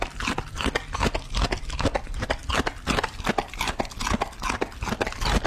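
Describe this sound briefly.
Border collie eating wet curried food from a plate.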